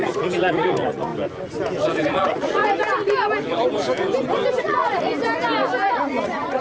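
A man giving a speech in Greek through a public-address microphone.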